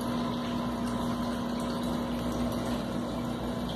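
Aquarium filter pump running: a steady low hum under a constant wash of moving water.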